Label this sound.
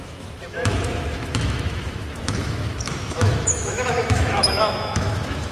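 basketball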